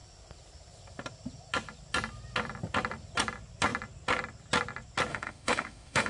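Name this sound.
tool strikes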